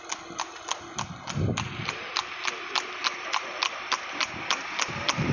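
A horse's hooves clip-clopping on a tarmac road as it trots pulling a cart, in quick even beats about four to five a second. There is one low thud about one and a half seconds in.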